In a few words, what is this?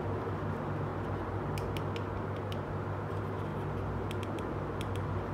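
plastic toys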